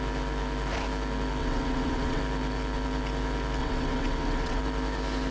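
A steady hum made of many fixed tones over a deep low drone, with a short rustle just after the start and another about a second later.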